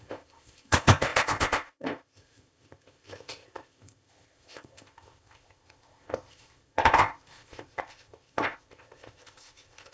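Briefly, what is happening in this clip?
Workbench handling: scattered knocks and clicks of wooden pieces and metal parts being set down and fitted.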